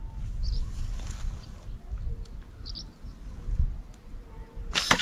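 Light wind rumbling on the microphone, with two brief high bird chirps. Near the end comes a sudden sharp snap as a fishing slingshot is shot at the water.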